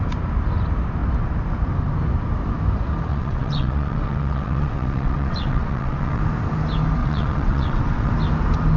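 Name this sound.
traffic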